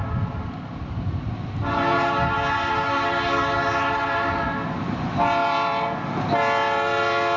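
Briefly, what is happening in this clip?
A Southern Pacific diesel locomotive's air horn sounds a long, long, short, long grade-crossing signal, with the last long note broken into two. The last blasts are slightly lower in pitch as the locomotive passes.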